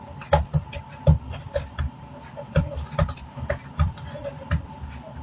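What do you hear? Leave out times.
Hands pressing and patting oiled dough out thin on a granite countertop: a run of soft, irregular pats and light taps.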